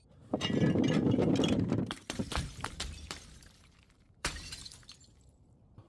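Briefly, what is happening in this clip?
Glass bottles dropped from height and shattering on hard ground, several times over, each loud crash trailing off into pieces of glass clattering and tinkling.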